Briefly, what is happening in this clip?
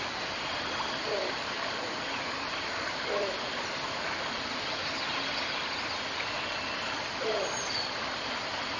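Outdoor ambience.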